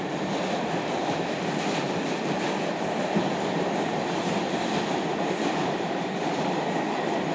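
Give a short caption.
R142 subway car running at speed, heard inside the car: a steady, loud rumble of steel wheels on rail with scattered faint clicks.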